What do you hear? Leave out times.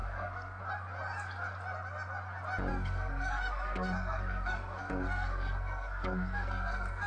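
A large flock of Canada geese honking continuously, many calls overlapping one another.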